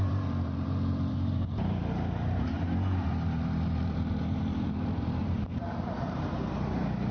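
Three-wheeled auto-rickshaw engine running as the vehicle drives past on the road, a steady low engine note.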